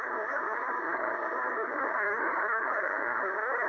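Tecsun PL-880 shortwave receiver in lower sideband on the 40-metre amateur band, its speaker giving loud, steady band noise. A weak station's voice is buried in the noise, faintly heard from about halfway in.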